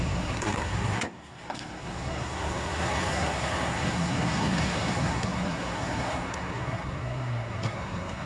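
The rear door of a 1990 Toyota Camry sedan being opened: a click at about one second and a sharper latch clack just after. Then steady outdoor traffic noise with a low, wavering engine hum.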